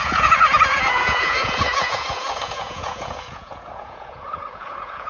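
Motor whine of a radio-controlled hydroplane boat skimming across the water, warbling in pitch; loudest about a second in, then fading as the boat runs away down the pond.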